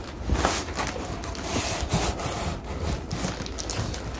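Cardboard packing pieces of a gaming-chair shipping box being handled, rubbing and scraping against each other and the box in a steady run of short scuffs.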